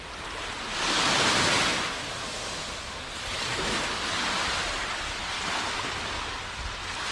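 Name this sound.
waves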